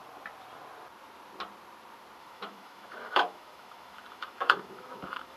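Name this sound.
gas stove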